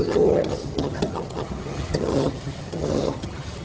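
Stylus writing faintly on an interactive whiteboard: small taps and scratchy strokes as an equation is written out and underlined.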